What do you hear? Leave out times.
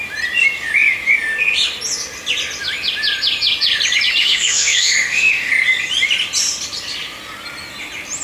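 A chorus of many small birds chirping and singing at once, full of fast trills of rapidly repeated notes, swelling and fading in waves.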